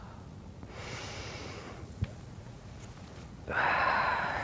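A woman's audible breathing while moving through yoga poses: a soft breath about a second in, then a loud inhale starting suddenly near the end as her arms sweep overhead. A faint tap just after two seconds.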